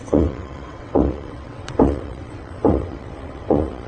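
A slow, even beat of five soft low thumps, a little more than one a second, each fading quickly, over a faint steady hum.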